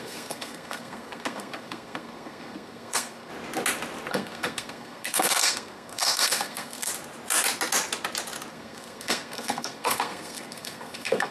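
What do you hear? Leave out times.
Hands taking apart a Compaq CQ70 laptop's screen assembly: plastic and metal parts of the LCD panel, its bracket and the screen cover clicking and knocking against each other.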